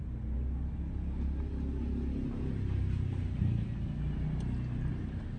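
Low, steady background rumble.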